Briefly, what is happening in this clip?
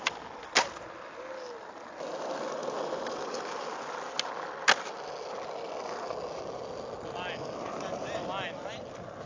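Skateboard wheels rolling on rough asphalt with a steady grinding hum, broken by several sharp knocks from the board.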